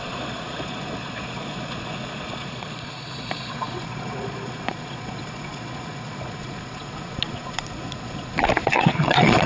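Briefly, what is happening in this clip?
Scuba regulator exhalations heard underwater.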